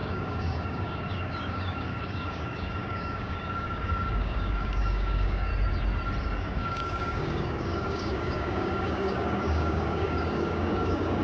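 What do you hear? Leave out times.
Boeing KC-135R Stratotanker's four CFM56 (F108) turbofan engines at taxi power.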